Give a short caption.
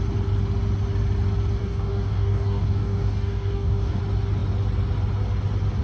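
Steady low mechanical hum with a faint constant tone above it.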